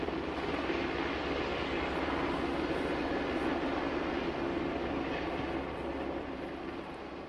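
A loud, steady mechanical drone that fades away over the last couple of seconds.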